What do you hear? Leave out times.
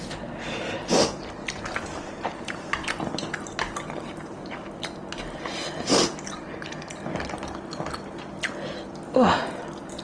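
Person eating instant ramen noodles up close.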